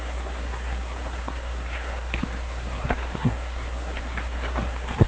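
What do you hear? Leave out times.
Background noise of an old 1941 film soundtrack: a steady low hum under hiss, with scattered clicks and pops throughout.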